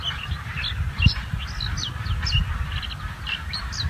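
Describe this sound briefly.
Birds chirping many times in short, high chirps, over an uneven low rumble.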